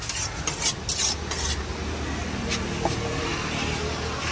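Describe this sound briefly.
Knife blade scraping and rasping along a large fish's scaly skin.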